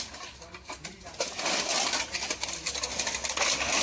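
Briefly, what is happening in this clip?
Rusty scrap steel clinking and clattering as pieces are picked out of the scrap load and handled.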